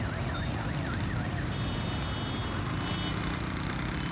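Traffic on a flooded street: engines running and a steady wash of water noise. Over about the first second a fast siren-like tone sweeps up and down several times a second. A steady high tone sounds briefly near the middle.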